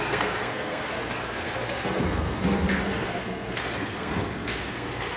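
Ice hockey game in an indoor rink: a steady wash of skating and crowd noise, broken by several sharp clacks of sticks and puck, with people talking.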